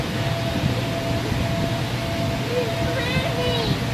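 Steady hum and rushing air of an inflatable bounce house's blower, with a thin steady whine over it. Children's voices call out high in the background during the last second or so.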